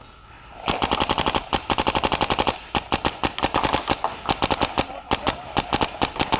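Macdev Clone GTi paintball marker firing rapid strings of shots, about ten a second, starting about a second in, with short breaks between strings.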